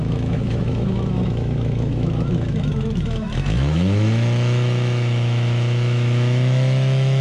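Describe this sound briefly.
Portable fire pump engine running rough and uneven.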